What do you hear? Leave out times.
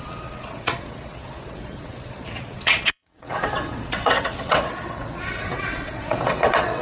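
A loud low steady rumble.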